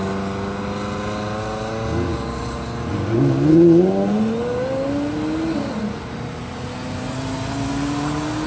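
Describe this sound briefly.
Two sports-car engines, a Ferrari 360's V8 and a Porsche Carrera GT's V10, pulling away.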